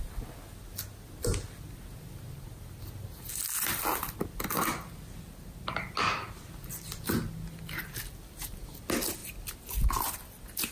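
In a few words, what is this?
slime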